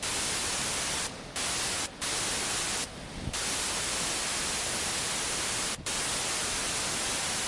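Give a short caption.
Sea waves surging and breaking through a blowhole's rock sea-cave arch, the surf rising and falling in swells.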